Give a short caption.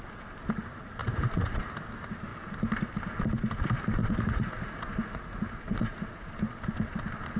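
Mountain bike rattling and clattering over a rough trail on a downhill run, with irregular bumps and knocks from the frame and chain.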